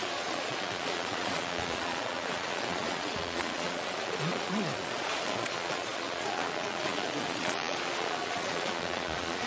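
Swimmers' arm strokes and kicks splashing in a pool, a steady wash of churning water noise.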